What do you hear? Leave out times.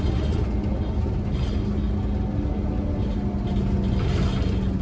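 Scania N230UD double-decker bus heard from inside the passenger saloon, its engine and road rumble running steadily as it drives.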